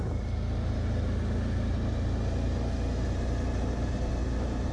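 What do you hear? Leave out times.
2018 Can-Am Outlander 650 MAX XT ATV's V-twin engine running steadily while riding.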